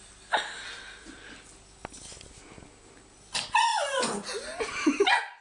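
Small terrier yapping at turtles: one sharp yip about half a second in, then a quick run of barks and whines near the end.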